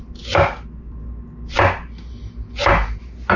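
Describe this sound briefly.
Santoku knife chopping an onion on a wooden butcher-block board.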